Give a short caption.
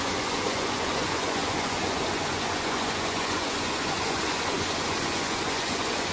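River water flowing: a steady, even rushing of water.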